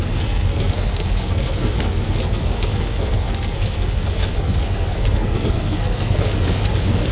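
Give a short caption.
Steady noise inside a car on a flooded, rain-soaked road: a low engine and road hum under an even hiss of rain and water.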